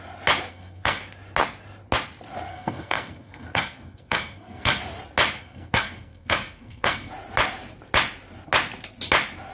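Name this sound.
hammer on rock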